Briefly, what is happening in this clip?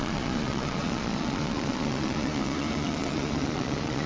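Renault Premium 370 DXI truck's diesel engine running steadily, heard from inside the cab while the truck drives.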